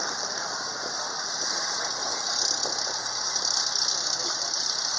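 Tracked armoured vehicle running across the grass, its engine a faint low hum under the light rattle of its tracks, with a steady high hiss over everything.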